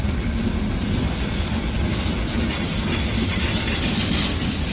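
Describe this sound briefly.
A train rolling slowly past: a steady low rumble of wheels on the rails with a few faint clacks, from a steam locomotive towed dead, not under its own power.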